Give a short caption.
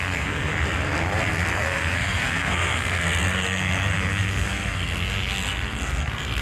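Several motocross dirt bikes running on a sand track, their engines revving up and down as they ride the course.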